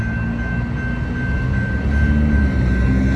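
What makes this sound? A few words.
diesel locomotive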